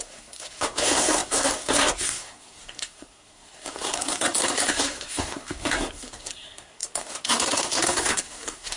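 Packing tape on a cardboard box being slit with a knife and torn away, crackling and tearing in three spells of a few seconds each, with sharp scratchy clicks.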